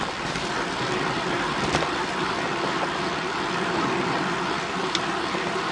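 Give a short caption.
Steady road noise of a moving vehicle, even and unchanging, with a few faint clicks scattered through it.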